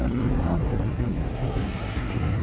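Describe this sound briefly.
Bajaj Pulsar NS motorcycle under way: engine running steadily with heavy wind noise on the microphone.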